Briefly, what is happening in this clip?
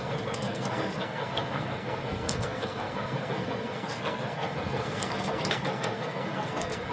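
Domestic sewing machine stitching through fabric in two runs.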